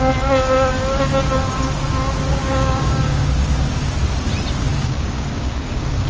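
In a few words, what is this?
insect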